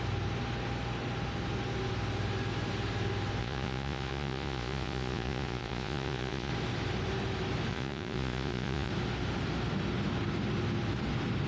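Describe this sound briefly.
Airbus A321's twin jet engines at takeoff thrust, a loud, steady noise with thin whining tones through the takeoff roll.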